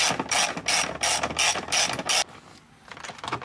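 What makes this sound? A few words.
ratchet wrench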